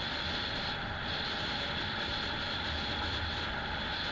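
A car driving: steady road and engine rumble with wind hiss, unchanging throughout.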